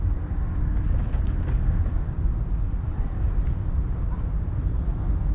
Plänterwalk, river bank, opposite of cement factory and heating plant Klingenberg. place revisited, cold winter afternoon, sounds from the power station.
(Sony PCM D50, DPA4060)
26 January 2014, 15:20